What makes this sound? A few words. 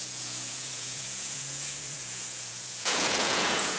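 explosion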